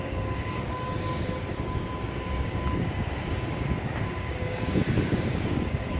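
Steady mechanical drone with a constant faint hum over it, swelling briefly about five seconds in.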